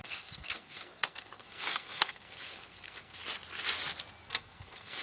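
Footsteps crunching through dry fallen leaves on a lawn, in irregular bursts, with a few sharp clicks among them.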